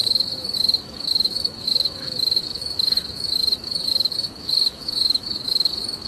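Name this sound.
cricket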